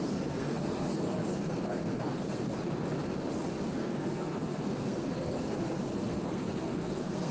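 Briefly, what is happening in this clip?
Steady, even rushing background noise, like machinery or ventilation running in a large room, unchanged in level throughout.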